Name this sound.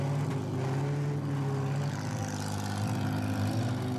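van engine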